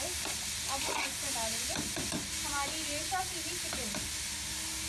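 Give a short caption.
A pan of chopped vegetables (cabbage, peas, tomato and green pepper) sizzling steadily while being stirred with a spatula, with scattered clicks and scrapes of the spatula against the pan.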